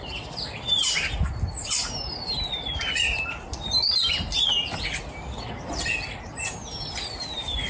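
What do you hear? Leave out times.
Starlings calling.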